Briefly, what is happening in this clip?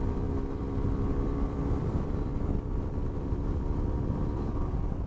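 Suzuki Gixxer 150's single-cylinder engine running at a steady cruising speed, its pitch holding level, with wind noise.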